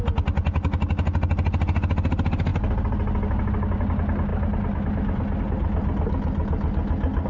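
Small local boat's engine running with rapid, even pulses. Its hiss drops away abruptly about two and a half seconds in, and the low, steady running goes on.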